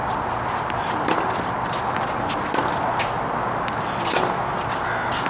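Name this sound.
tennis racket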